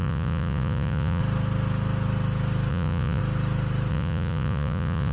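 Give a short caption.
Small mini excavator engine running hard and steady under load, with a steady whine, while its hydraulics hold up the rear of a pickup truck.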